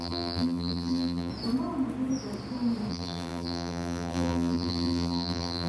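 Small birds chirping repeatedly in short high calls, over a steady low hum.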